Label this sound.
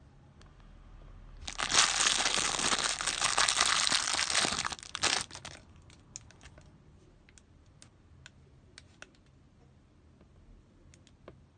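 plastic bag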